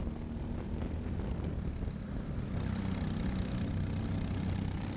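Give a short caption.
Briggs & Stratton LO206 single-cylinder four-stroke kart engines running at racing speed, their pitch rising and falling as the karts slow for corners and accelerate out of them.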